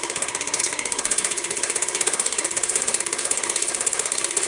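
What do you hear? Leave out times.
Home-movie film projector running: a steady fast mechanical clatter from its film-advance mechanism over a motor whir and a steady hum. A few clicks come first.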